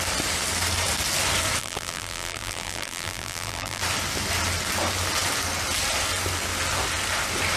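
Green beans and tomatoes frying steadily and faintly in a nonstick pan over a low gas flame, with a few soft scrapes and taps of a silicone spatula stirring them.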